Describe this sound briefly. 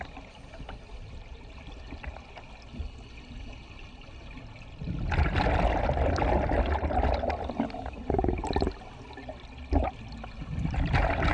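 Scuba diver's regulator breathing underwater.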